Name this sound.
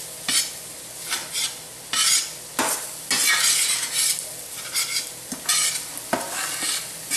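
spatula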